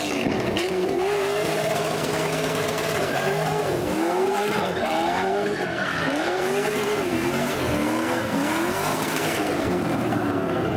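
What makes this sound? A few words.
car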